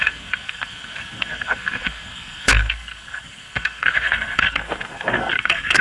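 Clicks and knocks of a camera rattling on its mount during a tandem paraglider's landing, with a heavy thump about two and a half seconds in. A rush of wind on the microphone swells near the end.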